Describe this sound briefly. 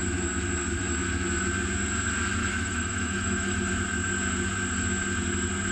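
Heavy-lift quadcopter's electric motors and propellers running through a flight, heard from the camera on its own frame: a steady whine over a low rumble.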